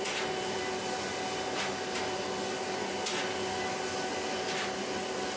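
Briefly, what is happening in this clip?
HP Designjet 5000ps large-format inkjet printer printing: a steady whirring hum.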